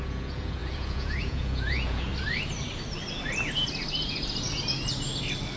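Small birds chirping over a steady outdoor hiss: many quick, high, rising chirps, with a brief rapid trill about halfway through.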